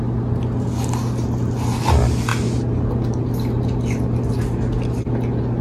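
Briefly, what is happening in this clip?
Toddler biting into and chewing a raw apple: a few short noisy bursts.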